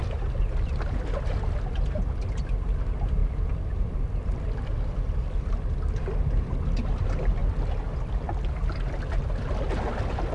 Rhein river banks, Riehl, Köln, Deutschland - ships passing-by
sitting at the river Rhein, Köln Riehl, spotting at ships
(Sony PCM D50, Primo EM172)